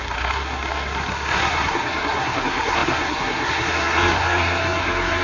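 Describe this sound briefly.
YTO Agrimaster 4x4 tractor's diesel engine running steadily as the tractor works a front dozer blade through earth and rocks.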